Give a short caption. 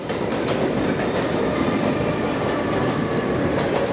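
Mumbai suburban local train running into a station platform, heard from inside the coach by the open door: a steady rumble with the clickety-clack of wheels over rail joints.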